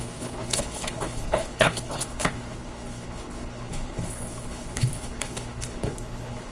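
Oracle cards being handled and shuffled, with cards gathered up off a table: a run of light flicks and taps of card stock.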